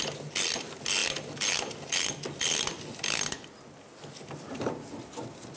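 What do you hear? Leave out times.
Hand ratchet with a 15 mm socket on an extension, backing out the fuel tank strap bolt.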